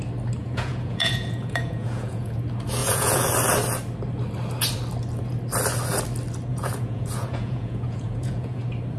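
Someone slurping ramen noodles: a long airy slurp a little over two and a half seconds in and a shorter one about five and a half seconds in. A sharp utensil click comes near the start, with small ticks of chopsticks and spoon in between.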